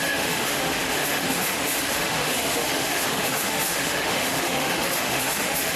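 Automatic wet wipe packaging line running: a steady, dense mechanical clatter of many rapid small clicks.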